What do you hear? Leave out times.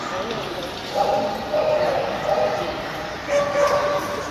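A dog yipping and whining again and again over background talk.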